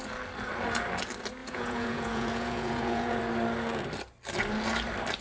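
Immersion blender puréeing chunky tomato sauce in a stainless steel saucepan, its motor running with a steady whine. It stops for a moment near the end and starts again.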